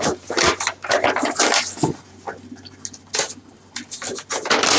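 Rustling of clothing and paper as a folded sheet is pulled out of a pocket and unfolded: scattered scrapes and crinkles, growing louder and busier near the end.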